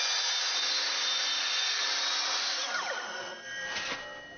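A woodworking power tool runs on wood with a dense, steady hiss. About three seconds in it is switched off and its pitch falls as it winds down. A light knock follows near the end.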